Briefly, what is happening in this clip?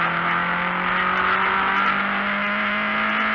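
Renault Clio III RS rally car's 2.0-litre four-cylinder engine heard from inside the cabin, revving hard and falling in pitch at each of several gear changes and lifts.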